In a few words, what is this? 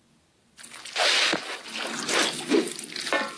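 scraping noise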